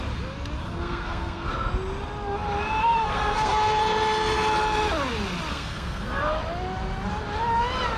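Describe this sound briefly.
Pro Boat Sonic Wake RC boat's brushless motor whining on 6S as the boat runs across the water, its pitch rising and falling with the throttle.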